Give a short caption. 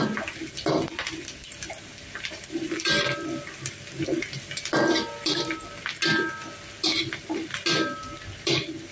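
Dried anchovies and sliced shallots sizzling in hot oil in a wok while a spatula stirs and scrapes them in quick, irregular strokes, as they fry toward crisp.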